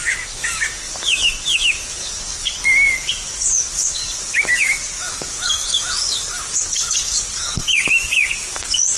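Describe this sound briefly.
Brown thrasher singing: a long, unbroken run of varied, quick chirping phrases. A few sharp clicks come through at times.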